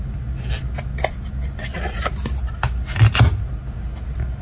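Thin, high-gloss round oracle cards sliding and tapping against each other as a card is moved off the front of the deck: faint rustles and light clicks, with one sharper click about two-thirds of the way in.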